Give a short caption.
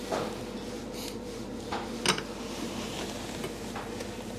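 Light knocks and clinks of cups and dishes on a café table over a steady hum.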